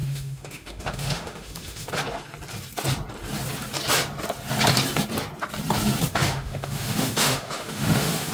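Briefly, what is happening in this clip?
Hands rubbing, squeezing and sifting crushed powder and crumbs of powdery blocks mixed with glitter: soft gritty crunching and scraping with irregular sharp crackles.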